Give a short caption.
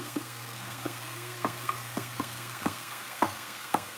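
Wooden spatula knocking and scraping in a stainless steel pan of onions and tomatoes, about ten irregular taps as the mixture is pushed aside into wells for eggs, over a faint sizzle.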